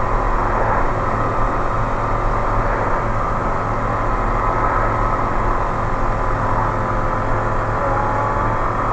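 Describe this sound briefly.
Single-engine light aircraft's piston engine and propeller running steadily at climb power, heard from the cockpit just after takeoff.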